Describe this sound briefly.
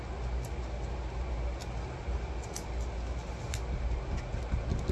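Paintbrush dabbing and scrubbing paint on paper, a soft rubbing with light ticks, over a steady low hum.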